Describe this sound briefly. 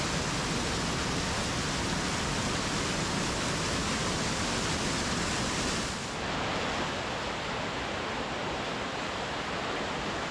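Fast-flowing river in spate rushing over rapids through a stone mill channel, a loud, steady roar of white water.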